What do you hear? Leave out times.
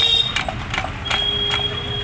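Light metal clicks and knocks as a kick-start lever is worked back and forth on the kick-start shaft of a Hero Splendor Plus motorcycle crankcase, over a steady low hum, with a few short high whistle-like tones.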